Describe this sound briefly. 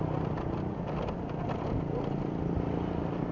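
Motorcycle engine pulling as the bike accelerates.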